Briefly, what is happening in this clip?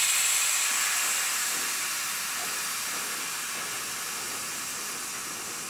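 Air brakes on a loaded grain hopper wagon hissing as compressed air vents from the brake equipment.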